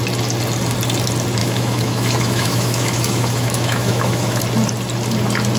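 Fish steaks shallow-frying in hot oil in a pan, a steady sizzle with small crackles throughout, over a steady low hum.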